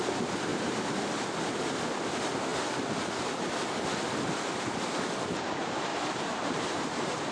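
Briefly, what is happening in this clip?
Steady rush of wind on the microphone mixed with the wash of the sea, heard from aboard a boat.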